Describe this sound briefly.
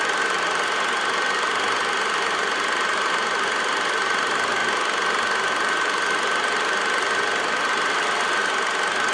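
An 8mm film projector running: a steady mechanical whir with a constant whine and even hiss.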